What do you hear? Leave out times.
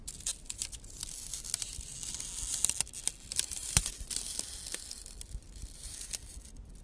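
Ice-coated tree branches and twigs crackling and ticking: a dense, uneven crackle of many small, sharp clicks that swells and eases.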